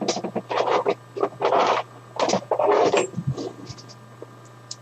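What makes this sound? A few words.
card handling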